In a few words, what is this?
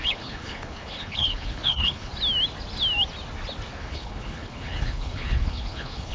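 bird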